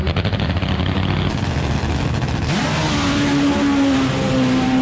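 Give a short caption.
Supercharged, nitro-burning Top Fuel drag motorcycle engine at full throttle on a pass run entirely in first gear at high revs.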